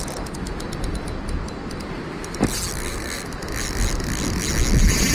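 Spinning reel clicking in a fast run of ticks for the first two and a half seconds, then a rougher steady whir, while a hooked trout is fought on light line. Low thumps sound near the end.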